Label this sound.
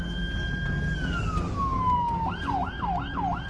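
siren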